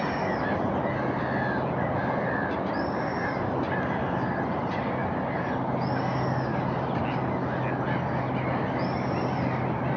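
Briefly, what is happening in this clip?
Many wetland birds calling over a steady background noise.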